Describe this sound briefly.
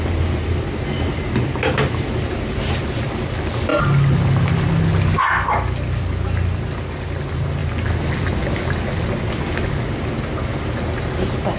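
Milk pouring from a can into a steel pan of simmering curry.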